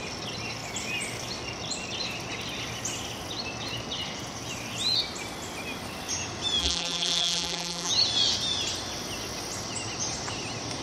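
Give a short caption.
Natural wetland ambience.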